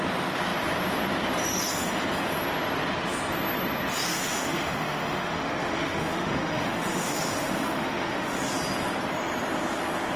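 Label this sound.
freight train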